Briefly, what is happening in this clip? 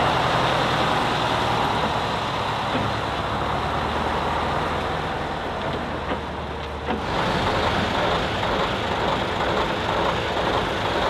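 Heavy truck's diesel engine revving hard under load, its pitch climbing and falling in two long surges.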